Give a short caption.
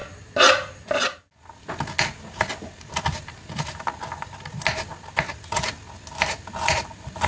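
A kitchen knife chopping walnuts on a wooden cutting board.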